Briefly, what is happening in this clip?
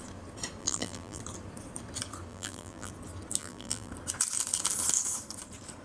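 Close-up eating sounds: chewing and biting into bread and crab.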